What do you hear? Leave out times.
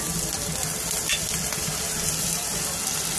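Picanha sizzling over hot charcoal on a kamado grill.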